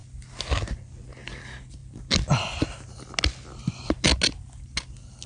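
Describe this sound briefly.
Spade digging in stony soil.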